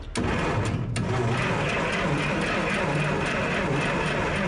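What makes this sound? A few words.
engine starter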